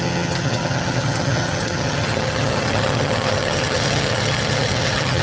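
Bobcat A300 skid-steer loader's diesel engine running steadily while its forks lift a heavy sawn elm slab. It grows a little louder near the end.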